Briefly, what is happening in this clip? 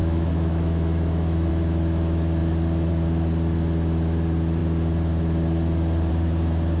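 Cessna 152's four-cylinder Lycoming O-235 engine and propeller at full takeoff power, heard from inside the cockpit. It gives a loud, steady, deep drone through the takeoff roll, rotation and initial climb.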